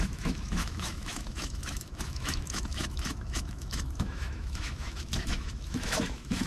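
A catch of whitebait in a wet whitebait net: a quick, uneven patter of light ticks as the small fish flick against the mesh, with water trickling off, and one louder tick about six seconds in.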